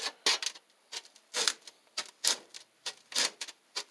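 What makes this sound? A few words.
stick scraping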